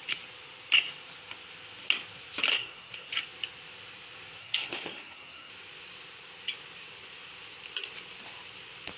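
Scattered metal clinks and knocks from an aluminium pressure cooker: the whistle weight lifted off and the lid worked open and taken off, then a ladle knocking and scraping in the pot while stirring the green gram kuruma.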